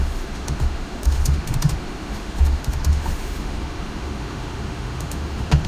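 Computer keyboard typing: a short run of keystrokes over the first three seconds or so, then a pause, with one more click near the end.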